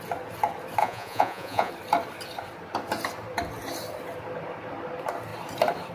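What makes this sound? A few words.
spoon stirring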